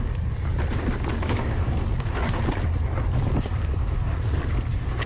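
Mountain bike ridden fast along a dirt trail: a steady low rumble of tyres on dirt and wind on the microphone, with frequent clicks and rattles from the bike.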